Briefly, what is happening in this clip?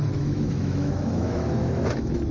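Minivan engine heard from inside the stripped-out cab, revving up and falling back over and over as the van is driven hard back and forth in a demolition derby.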